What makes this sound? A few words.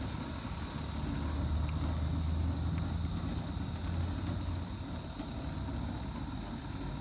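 vehicle engine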